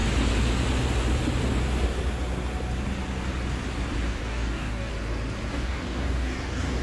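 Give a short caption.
Shallow river water rushing over a ford while four-wheel-drive Toyota LandCruisers drive through it, engines running under a low drone. The splashing surges several times as each vehicle pushes its bow wave through the current.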